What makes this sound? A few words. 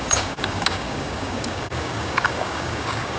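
strikes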